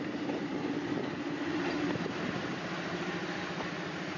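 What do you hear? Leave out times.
SM42 diesel-electric shunting locomotive running under load as it hauls a train of wagons past, its diesel engine droning steadily.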